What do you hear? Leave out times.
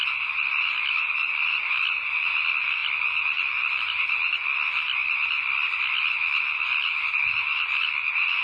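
Steady night chorus of many frogs calling at once, their overlapping high trills blending into a continuous, unchanging wall of sound.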